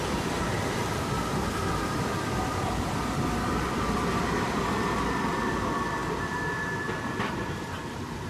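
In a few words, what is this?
tram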